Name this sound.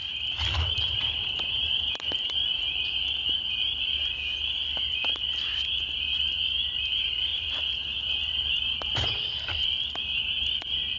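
frog chorus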